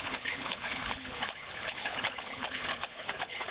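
Hooves of several horses walking, a dense, irregular clip-clop of knocks several times a second.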